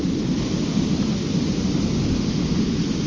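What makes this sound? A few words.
dam water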